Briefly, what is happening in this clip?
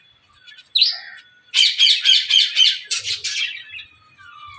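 Mixed aviary birds calling: budgerigars and zebra finches chattering.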